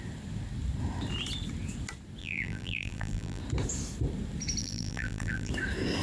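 Songbirds chirping in short falling notes, with a sharp click about two seconds in. A few dull thumps, two of them about half a second apart, are distant gunshots.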